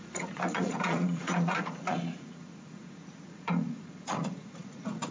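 Ratchet clicking: a quick run of several clicks, then a few single clicks, as the strap and jack holding a lowered pickup fuel tank are adjusted.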